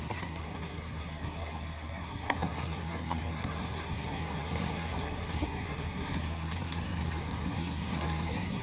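Off-road SUV engine running low and steady as the vehicle crawls down a rocky track, slowly growing louder as it approaches. A few short clacks of stones under the tyres, about two and a half and three and a half seconds in.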